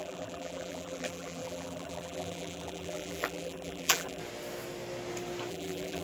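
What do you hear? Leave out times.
Steady machine hum with one constant tone.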